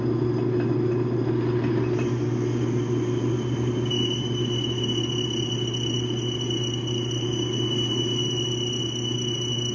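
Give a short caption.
Metal lathe running with its motor humming steadily while a 3/4-inch drill bit is fed into the spinning workpiece.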